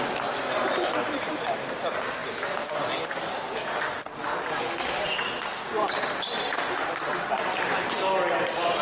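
Table tennis ball clicking off bats and table in rallies: sharp, irregular ticks, several a second at times, over a steady murmur of voices in a large hall.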